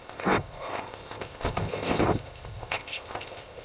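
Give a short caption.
Irregular clicks, taps and knocks of a 2005 Chevy Silverado's hard plastic door trim and switch panel being handled and worked loose.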